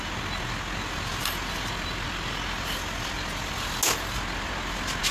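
Low steady background hum. One sharp click comes about four seconds in, and a few lighter ticks follow near the end, as the gear on its splined shaft is handled in a steel bench vise.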